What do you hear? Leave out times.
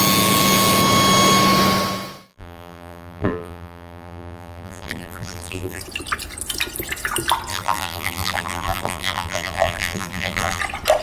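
Table saw running steadily with a hum, its blade cutting into a thin wooden workpiece several times.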